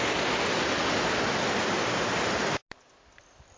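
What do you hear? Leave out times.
Wind River, a mountain stream, rushing steadily over rocks.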